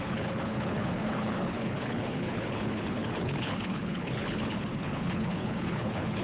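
Loud, steady engine drone and rumble of a double-decker bus driving along, heard from inside its passenger cabin.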